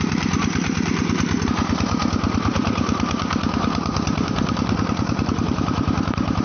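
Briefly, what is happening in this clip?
Single-cylinder diesel engine of a two-wheel farm tractor chugging steadily under way, in fast even pulses.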